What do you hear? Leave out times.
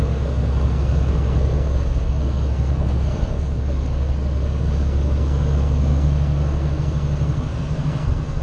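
In-cab sound of a 2012 Kenworth W900L truck driving at highway speed: the 600 hp Cummins ISX diesel engine drones steadily under tyre and road noise.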